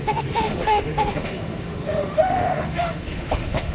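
Chickens clucking: a quick run of short calls, then one longer held call a little past halfway, over a steady low background noise.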